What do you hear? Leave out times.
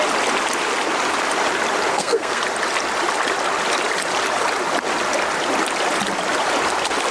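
Shallow river running fast over rocks, a steady rush of water, with hands splashing as they scrub beef intestine and tripe in the current.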